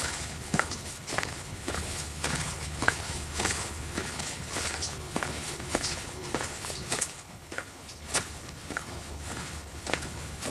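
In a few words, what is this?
footsteps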